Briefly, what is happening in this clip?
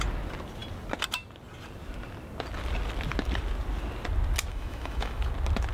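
Camp cooking gear and packaging being handled.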